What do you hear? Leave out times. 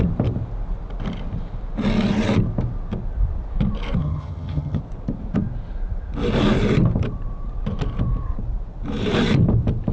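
A Stihl 2-in-1 chain sharpener, with a round file for the cutter and a flat file for the depth gauge, pushed along the chain of a Stihl MS271 Farm Boss chainsaw.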